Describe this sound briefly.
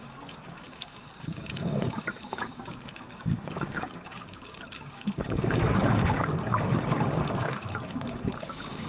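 Scuba diver's exhaled regulator bubbles, heard underwater, bubbling past the camera in bursts.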